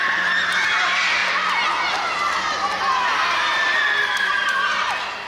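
A group of children shouting and cheering at once, many high voices overlapping, easing off a little near the end.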